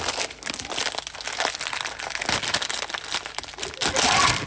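Plastic packaging crinkling and rustling as it is handled, loudest near the end.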